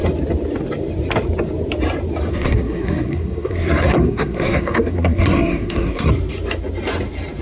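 Mitsubishi centrifugal bathroom exhaust fan running with a steady low hum and air rush, overlaid by irregular rubbing and scraping noises, with a sharp knock about three and a half seconds in.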